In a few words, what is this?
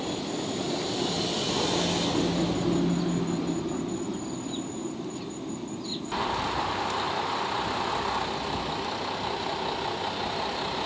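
diesel railcar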